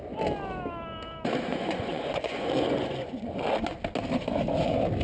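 Skateboard wheels rolling on concrete, with several sharp clacks as the board hits the ground and a concrete ledge. About half a second in, a person calls out once, the voice falling in pitch.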